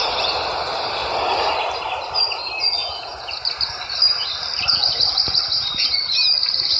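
Many birds chirping and calling together over a steady background hiss.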